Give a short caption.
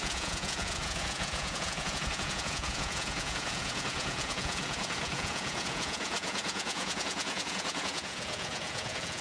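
A 1906 Adams-Farwell's air-cooled rotary engine running, its whole cylinder block spinning on the fixed crankshaft. It fires in rapid, even beats.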